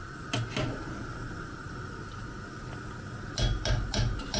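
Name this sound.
cooking pot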